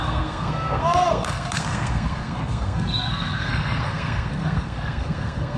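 Indoor soccer ball being kicked on turf in a large hall: two sharp knocks a little under one and a half seconds in, over the hall's low crowd-and-voice hubbub, with a short shout just before the kicks.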